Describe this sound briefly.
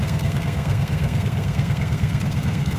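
Radial engine of a 1920s Travel Air biplane idling steadily just after a hand-propped start, with small shifts in speed.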